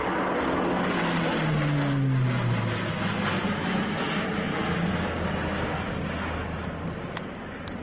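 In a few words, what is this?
turboprop aircraft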